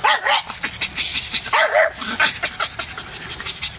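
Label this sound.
dog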